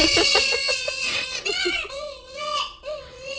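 A man's voice imitating a baby crying: a loud, high, wavering wail for about two seconds, then shorter rising-and-falling whimpering cries that grow fainter.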